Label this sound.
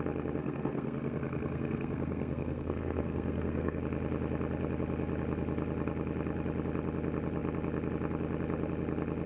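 car exhaust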